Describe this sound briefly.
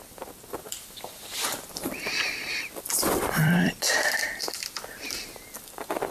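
Bicycle roller chain being handled while a master link is fitted: scattered light metallic clicks and rattles of chain links and pliers.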